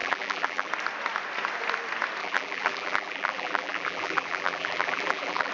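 A large crowd applauding steadily, many hands clapping at once, growing a little louder in the second half.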